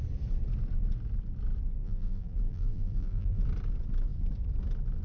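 A four-wheel-drive vehicle driving slowly along a snow-covered road, heard from inside the cabin: a steady low rumble of engine and tyres.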